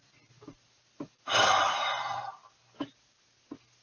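A man sighs once, a long breathy exhale lasting about a second, with a few faint short clicks before and after it.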